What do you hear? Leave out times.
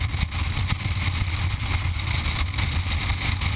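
Motorcycle cruising at a steady speed, heard from a camera on the bike: a steady low engine rumble mixed with wind and road noise.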